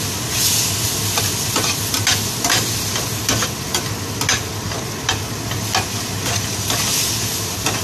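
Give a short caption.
A metal spatula stirring flour into frying mushrooms and onions in a metal frying pan: irregular sharp scrapes and knocks of metal on metal.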